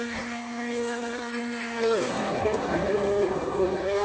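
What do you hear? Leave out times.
Philips hand blender's motor running while submerged in a pan of cooked vegetable soup, puréeing it.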